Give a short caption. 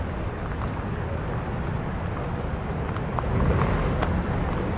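City street noise heard from a moving bicycle: a steady rumble of traffic and rolling.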